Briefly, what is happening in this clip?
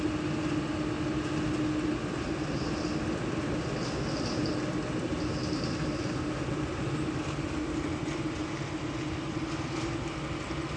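Tunnel car wash drying blowers running: a loud, steady rush of air with a steady hum.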